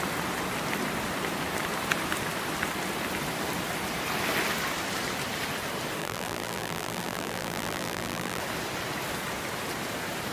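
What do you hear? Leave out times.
Steady rushing noise of the river in flood, swollen over both banks, mixed with falling rain, with a few faint sharp taps of drops.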